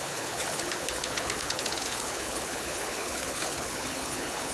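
LEGO ball-contraption modules running with a steady mechanical whirr; about half a second in, a quick run of about ten small clicks, coming closer and closer together, as balls clatter through the machine.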